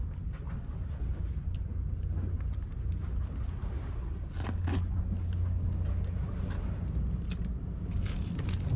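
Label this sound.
rumble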